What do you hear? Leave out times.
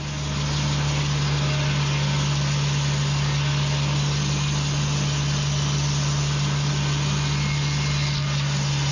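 GM 4-71 supercharged two-stroke diesel ('Screaming Jimmy') running steadily under load, driving a Frick sawmill's large circular saw as it rips a thin slab off a cedar log.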